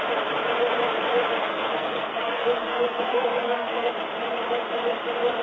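Citroën GS 1220 cc air-cooled flat-four engine idling steadily, with an even note that neither rises nor falls.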